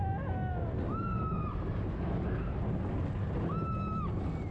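Big Thunder Mountain Railroad mine-train roller coaster in motion: a loud steady rumble of the train with rushing wind on the microphone. Short high-pitched squeals sound twice, about a second in and again near four seconds in.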